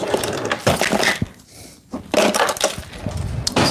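Irregular clattering knocks and rustling of objects being handled and moved about, with a brief lull about halfway through.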